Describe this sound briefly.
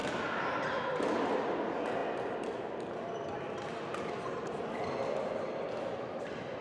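Badminton rackets striking a shuttlecock in a rally, as sharp irregular clicks in a reverberant sports hall, with voices talking in the background.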